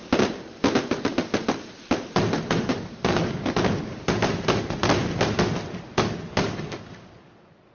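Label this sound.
fireworks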